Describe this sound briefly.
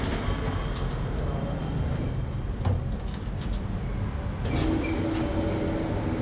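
Steady low mechanical rumble of a moving vehicle.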